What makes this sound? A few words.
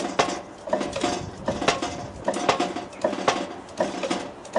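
hydraulic press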